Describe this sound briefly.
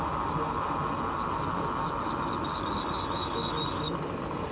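Milling machine drilling a hole through a plate.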